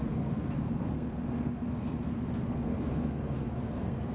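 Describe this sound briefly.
Airliner cabin noise aboard an Airbus A340-300: a steady low rumble of engines and airflow with a constant hum, and a few faint light clicks.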